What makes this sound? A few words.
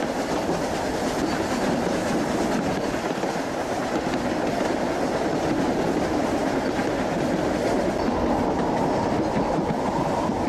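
steam train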